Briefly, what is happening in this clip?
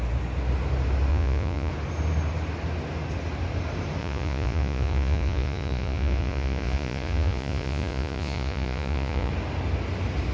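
Busy city street traffic: buses, minibuses and cars running along the road, a steady mix of engine and tyre noise over a heavy low rumble that swells and eases.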